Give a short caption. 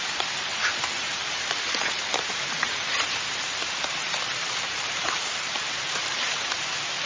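Light rain falling steadily on foliage and leaf litter: an even hiss with scattered faint ticks.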